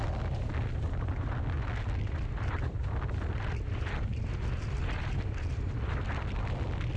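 Strong wind buffeting the microphone of a board-mounted camera, with water splashing and slapping against a windsurf board planing over choppy sea. The sound is steady and loud, broken by irregular splashes.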